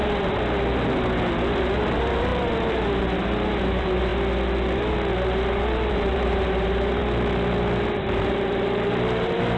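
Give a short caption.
Electric motors and propellers of a small radio-controlled FPV aircraft whining loudly, the pitch rising and falling as the throttle changes, over a steady low hum.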